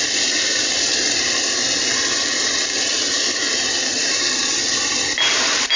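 Diced tomatoes and nuts sizzling steadily in a frying pan, with a couple of short clicks about five seconds in.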